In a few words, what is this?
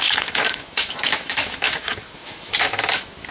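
knitting machine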